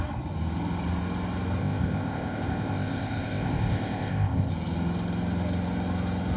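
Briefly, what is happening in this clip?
Pickup truck engine held at high revs through a long stationary burnout, its rear tyres spinning and smoking on the pavement.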